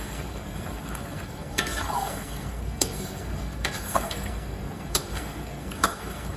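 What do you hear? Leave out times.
A metal spatula stirs and scrapes mutton and tomatoes around a metal karahi, with frequent sharp clinks against the pan, over a steady sizzle of frying in ghee.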